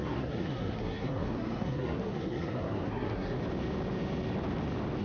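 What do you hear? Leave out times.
Yamaha XJ6's 600 cc inline-four engine at full throttle, its revs climbing slowly as the remapped bike accelerates toward top speed. Heavy wind noise on the microphone runs under it.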